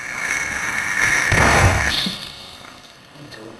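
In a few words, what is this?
crash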